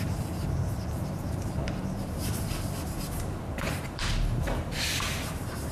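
Chalk writing on a blackboard: faint scraping strokes with a few sharp clicks as the chalk meets the board.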